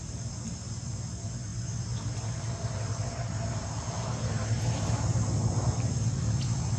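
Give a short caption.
Steady chorus of insects, an even high buzz over a low hum.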